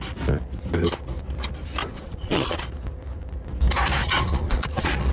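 Light knocks and clicks of aluminium extrusions being handled and set against a frame corner, then a quick run of sharper metallic clicks about three and a half seconds in as a hex driver works the joining screw.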